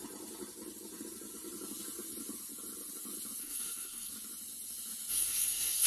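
Compressed air from a shop compressor hissing and gurgling as it fills a refillable aerosol can of penetrating oil through its Schrader valve, pressurizing it to about 90 PSI. About five and a half seconds in there is a short, loud blast of air as the air fitting comes off the can's valve.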